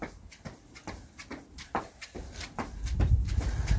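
Trainers striking stone patio slabs in quick, even footfalls, about three or four a second, from jogging on the spot. A low rumble builds near the end.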